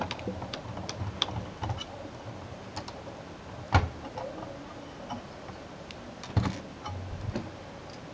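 Scattered small clicks and ticks of a precision screwdriver working a tiny screw out of an HP G62 laptop's screen bezel by the hinge, with two louder taps about three and a half and about six and a half seconds in.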